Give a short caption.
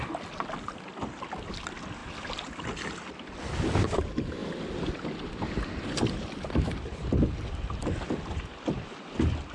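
Water lapping and splashing against a plastic sit-on-top kayak's hull, with wind on the microphone.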